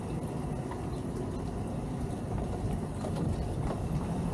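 Twin outboard motors on a towboat running at low speed, a steady low rumble mixed with wind on the microphone, with a few scattered light knocks.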